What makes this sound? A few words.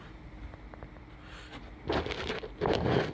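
handling noise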